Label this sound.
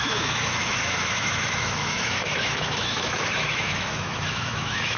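RC truck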